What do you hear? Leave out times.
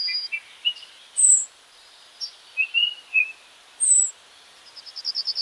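Small songbirds chirping, with short high notes and quick trills.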